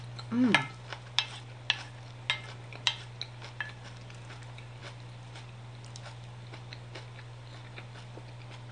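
Spoon and fork clicking and scraping against a plate as salad is tossed and scooped up: a run of sharp taps over the first four seconds, then fainter clinks. A brief hummed 'mm' comes about half a second in, over a steady low hum.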